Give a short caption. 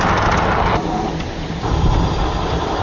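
Wind rush and tyre rumble from riding an electric bike over a gravel and dirt track.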